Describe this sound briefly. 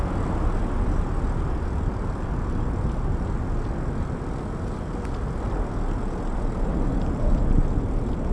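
Steady wind rushing over the microphone of a rider moving along on an e-bike, heaviest in the low end.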